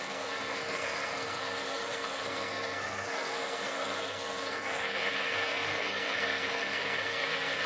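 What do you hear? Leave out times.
Chicken pieces frying in hot oil in an aluminium pressure cooker.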